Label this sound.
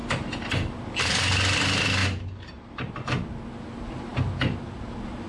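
cordless driver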